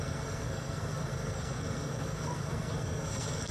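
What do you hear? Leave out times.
Backyard chicken flock foraging in a dirt run over a steady low rumble.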